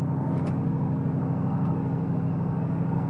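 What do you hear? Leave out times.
Pickup truck cruising at about 40 mph, its engine and road noise heard from inside the cab.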